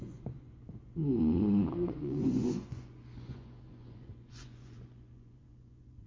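A dog snoring steadily in a low, continuous drone. A louder murmured 'mm-hmm' sits over it from about a second in, with a faint click near the end.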